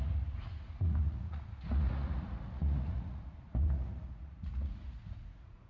Central Area, Cluj-Napoca, Rumänien - Cluj, old catholic church
Inside the oldest church of the town. The sounds of steps, breathes and some coughing reverbing in the silent big hall.
international city scapes - topographic field recordings and social ambiences